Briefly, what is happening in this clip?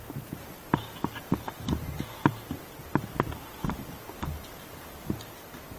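Burning dry grass and undergrowth crackling.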